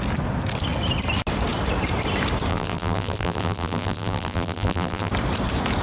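A German shepherd walking on a leash: scattered light ticks and clicks from its claws on the paving and the jangling metal leash clip, over a low steady rumble.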